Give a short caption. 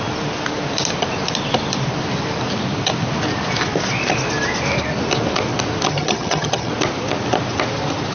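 Fixed-blade knife cutting a rectangular recess into a small piece of wood.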